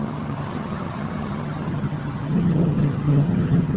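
Wind buffeting the microphone: a steady low rush, then a louder, gusty low rumble from about two and a half seconds in.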